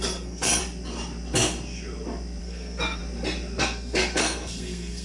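About six sharp taps and knocks on a wooden platform feeder as birds peck and hop among the seed, the loudest about one and a half seconds in, over a steady low hum.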